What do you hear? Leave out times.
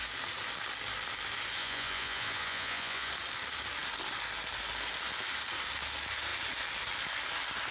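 Chopped mustard greens sizzling in hot oil in a wok as they are stir-fried with a spatula.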